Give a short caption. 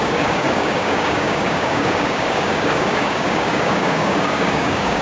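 Steady rain falling, an even hiss.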